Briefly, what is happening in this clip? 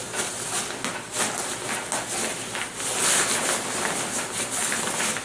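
Zipper on a camouflage Gore-Tex bivy cover being pulled closed in short, scratchy runs, with the nylon shell rustling under the hands.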